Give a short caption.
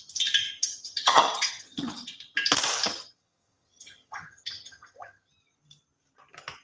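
Cooking oil being poured into a metal wok: several separate splashing pours with small knocks of the container in between.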